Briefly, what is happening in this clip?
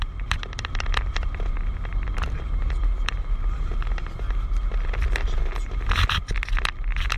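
Car engine and road noise heard from inside the cabin while driving on a snow-covered road: a heavy low rumble whose engine note rises and falls, with many sharp clicks and knocks throughout.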